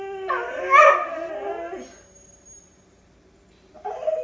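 Husky making drawn-out, wavering howl-like whines in protest, impatient for a treat. There is a louder yelp about a second in, a pause of about two seconds, then it starts again near the end.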